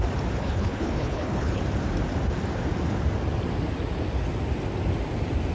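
Steady rushing noise with an unsteady low rumble underneath.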